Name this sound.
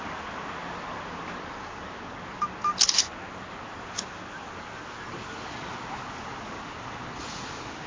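street ambience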